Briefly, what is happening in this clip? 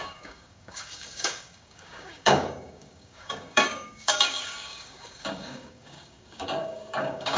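Irregular metallic clanks and scrapes as a long steel bar is handled against the car's rear hub and suspension.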